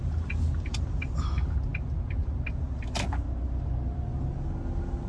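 Steady low rumble of an Isuzu driving on the highway, heard from inside the cabin, with a few light clicks along the way.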